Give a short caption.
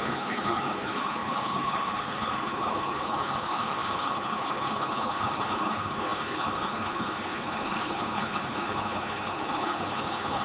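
CNC wood lathe running: the spindle motor drives a square wooden blank while the cutters turn it to shape, a steady whir with several whining tones over a cutting hiss.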